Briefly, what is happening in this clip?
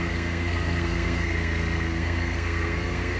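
The 2018 Can-Am X3 Turbo R side-by-side's turbocharged three-cylinder engine running as it drives along the trail. Its pitch rises and falls several times with the throttle, under a steady high whine.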